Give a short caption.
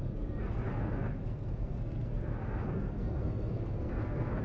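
MAN truck's diesel engine running steadily on the move, with a constant low rumble and wet road and wind noise.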